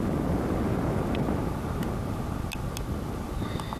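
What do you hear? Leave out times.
Steady wind noise from the airflow rushing past the camera microphone in paraglider flight, with a few sharp clicks scattered through it.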